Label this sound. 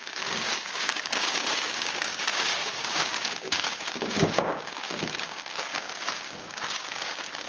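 paper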